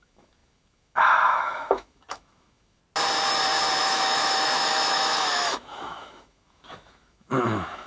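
Electric drill boring holes: a short loud burst about a second in, then a steady run of about two and a half seconds at an even pitch that cuts off suddenly.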